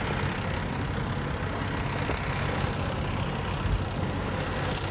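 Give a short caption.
Engine of a Birkenheger Spider ditch-maintenance machine running steadily as it works along a drainage ditch, under a steady broad hiss.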